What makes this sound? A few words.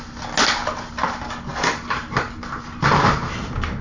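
plastic card cases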